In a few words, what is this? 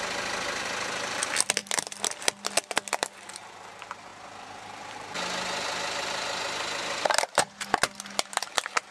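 plastic crushing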